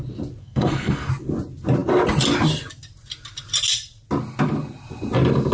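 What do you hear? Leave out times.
Channel-lock pliers working the drain strainer nut under a kitchen sink, tightening it: irregular metallic clicks, scrapes and knocks with short pauses between turns.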